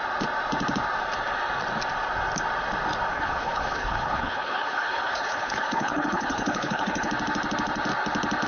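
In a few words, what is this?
hammer on anvil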